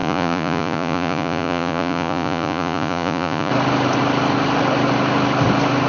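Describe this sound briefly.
A large engine idling steadily, a constant low hum with no change in pace.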